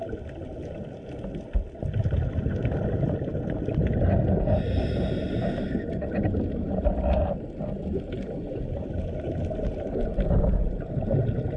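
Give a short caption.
Underwater noise: a steady low rumble of moving water.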